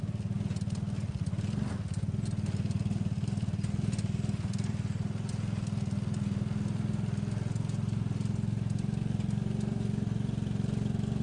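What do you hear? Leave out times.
Motor vehicle running steadily while travelling along a road: a loud, unbroken low engine drone with road noise.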